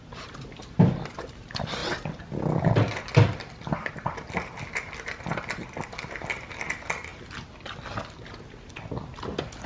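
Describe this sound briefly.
A pug eating dry kibble from a plastic slow-feeder bowl: irregular crunching and clicks of kibble knocked against the bowl, with snuffling.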